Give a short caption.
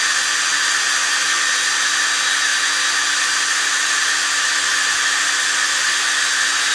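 Cordless drill motor running at a steady speed, driving a 5/16-inch twist bit through a soft PVC end cap.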